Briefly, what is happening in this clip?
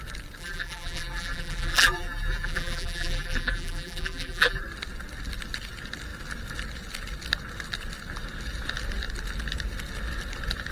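Skis hissing through deep powder snow, with wind rumbling on a body-worn camera. Sharp clicks and knocks are scattered through it.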